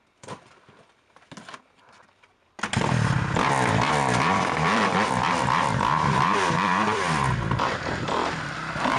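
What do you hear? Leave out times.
Dirt bike engine revving hard in repeated bursts, its pitch rising and falling as the rider works the throttle on a climb.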